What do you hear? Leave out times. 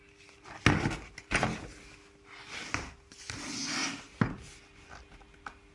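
Cardboard product box being handled and turned over on a wooden table.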